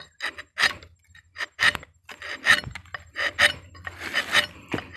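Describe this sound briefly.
Rubber-tapping knife shaving a thin strip of bark along the tapping cut of a rubber tree.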